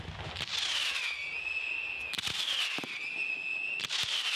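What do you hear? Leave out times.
Firework battery going off at close range.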